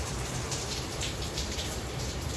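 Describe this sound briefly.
Steady rain falling, with faint, irregular drop ticks.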